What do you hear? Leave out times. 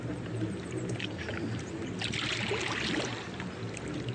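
Water splashing and lapping around a man in a lake, from a film soundtrack.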